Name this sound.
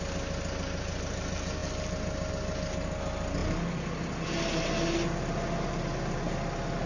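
engine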